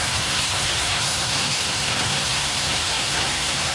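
Petulla (Albanian fried dough squares) deep-frying in a pan full of hot oil: a steady sizzle with fine crackling.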